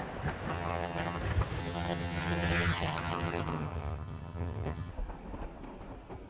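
Launch of a 200 mm (8-inch) aerial firework shell from its mortar: a heavy boom about two and a half seconds in, followed by a long rumble of echoes that slowly fades.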